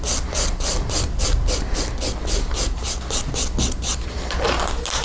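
Hand nail file rasping back and forth over a gel-coated fingernail, about four strokes a second, filing off old gel polish down to the gel base. The strokes fade out about four seconds in, and two sharp clicks follow near the end.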